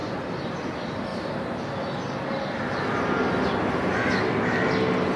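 Outdoor city ambience: birds chirping in many short, quick calls over a steady background hum, which grows a little louder about two and a half seconds in.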